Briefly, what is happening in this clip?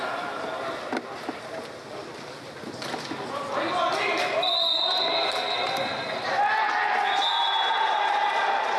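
Indistinct voices of players and coaches echoing in a large indoor sports hall, with scattered ball and footstep thuds.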